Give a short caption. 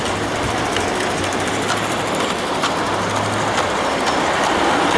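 O gauge model diesel locomotive and a rake of HEA coal hopper wagons running past on the track: the rumble of wheels on rail.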